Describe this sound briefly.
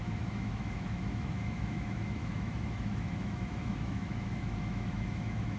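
Steady cabin drone of a Boeing 777-300ER taxiing, its GE90 engines at low taxi power: a low hum with a couple of faint steady whining tones over it.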